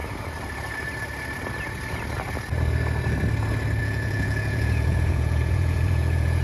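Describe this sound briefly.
Engine of a farm utility vehicle (side-by-side) running steadily at idle, a low hum that changes abruptly a few times.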